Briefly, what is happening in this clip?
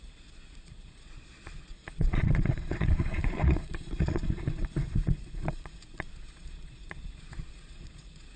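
Mountain bike rolling along a dirt forest singletrack, heard from a camera riding on the bike or rider.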